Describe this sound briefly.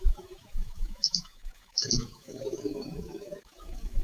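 Computer mouse button clicks: two single clicks.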